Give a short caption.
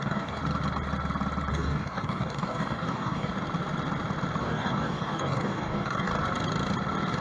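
Onboard sound of a kart's Briggs & Stratton LO206 single-cylinder four-stroke engine running at low revs and idling.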